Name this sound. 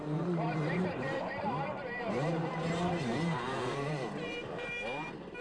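motorcycle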